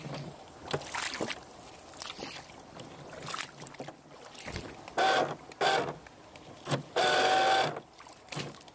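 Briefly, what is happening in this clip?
Toy RC boat's small electric motor and propeller running in repeated short bursts of throttle, a whine with water churning, heard from on board the boat.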